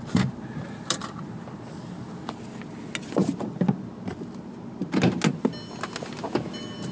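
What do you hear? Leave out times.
Irregular sharp clicks and knocks, about a dozen, from the camera being handled and moved around inside a car.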